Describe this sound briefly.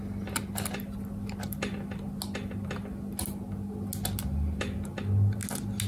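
Scattered small clicks and taps of a black plastic prying tool and cable connectors being pressed and seated on a MacBook Pro logic board, with a few soft handling bumps, over a steady low hum.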